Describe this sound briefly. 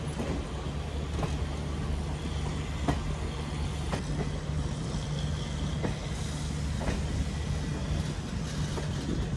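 An old ICF passenger coach rolling over the tracks, heard through its open door: a steady low rumble with irregular wheel clicks over rail joints and points.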